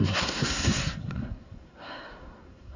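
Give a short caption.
A person breathing hard close to the microphone.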